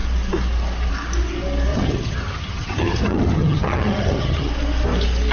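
Pork belly sizzling on a hot tabletop grill plate, a steady hiss, with a few sharp clicks from the metal scissors and tongs cutting and turning the meat.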